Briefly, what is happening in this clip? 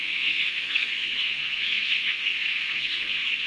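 A large flock of six-day-old broiler chicks peeping all together in a dense, steady chorus of high, overlapping cheeps.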